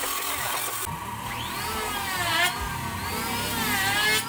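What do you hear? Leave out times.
Light hammer taps on a wooden window frame.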